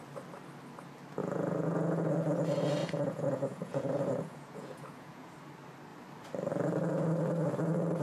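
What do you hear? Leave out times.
Tibetan spaniel growling.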